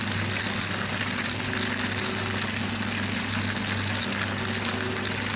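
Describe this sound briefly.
Double-shaft shredder running, its motor humming steadily under the noise of the turning cutter shafts chewing up foam scraps.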